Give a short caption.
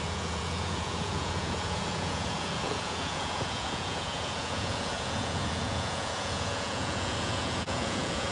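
Truck-mounted water well drilling rig running steadily, its engine and drilling machinery giving a constant loud drone.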